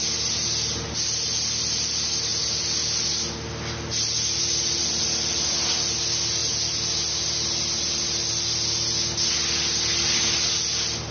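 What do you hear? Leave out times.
Gravity-feed paint spray gun hissing steadily as air atomises the white top coat.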